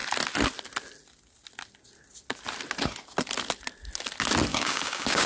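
Footsteps crunching through wet, crusted spring snow: scattered steps at first, then steady, louder crunching from about four and a half seconds in.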